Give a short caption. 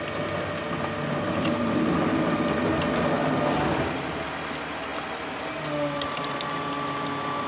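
Truck engine running steadily, its pitch stepping up and down a few times, over small clicks and knocks of hard plastic toy parts being handled.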